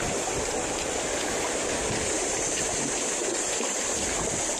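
Steady wash of small sea waves against shoreline rocks, with light wind.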